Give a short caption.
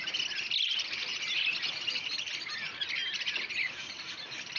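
A flock of budgerigars chattering and chirping without a break, many birds at once.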